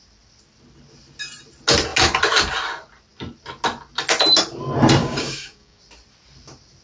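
Badminton racket stringing on a stringing machine: two short flurries of rapid clicking and rattling, the first about two seconds in and the second about five seconds in, as the string is worked and the machine's clamps and tensioner are handled.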